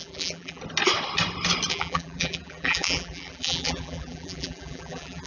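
Small plastic acrylic paint bottles clicking and knocking together as they are picked through and one is taken up: a quick run of light clicks with two sharper knocks a little past the middle.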